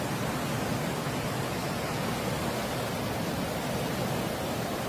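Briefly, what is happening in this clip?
Brown floodwater rushing through a flooded street and along a railway line, a steady, dense rushing noise.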